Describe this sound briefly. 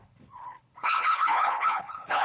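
Shih Tzu puppy feeding with its head in a stainless steel bowl.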